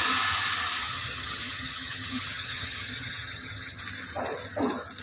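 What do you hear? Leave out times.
Pancake batter sizzling in a hot non-stick frying pan just after it is ladled in.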